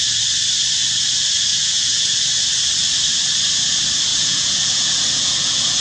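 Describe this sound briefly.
Steady, unbroken insect chorus, a high even shrilling, over a low rumble.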